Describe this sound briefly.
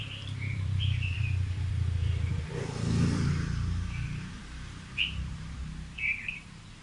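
Birds chirping in short, scattered calls over a low motor rumble.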